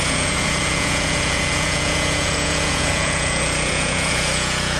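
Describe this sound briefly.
A corded circular saw cutting wooden boards.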